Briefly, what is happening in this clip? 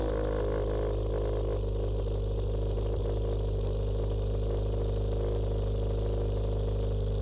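Cold start of a 9th-generation Honda Civic Si's 2.4-litre K24 four-cylinder through an aftermarket downpipe.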